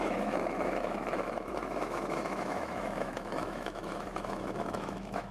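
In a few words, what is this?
skateboard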